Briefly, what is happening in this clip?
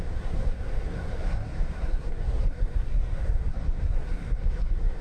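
Hitachi air-conditioner outdoor unit running: a steady mechanical hum made of several constant tones over a heavy low rumble.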